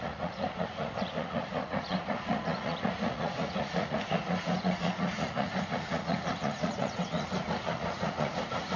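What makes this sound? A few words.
steam locomotive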